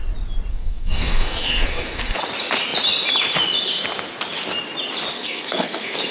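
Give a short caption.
Walking outdoors with a steady low rumble on the microphone, scattered footsteps and faint bird calls.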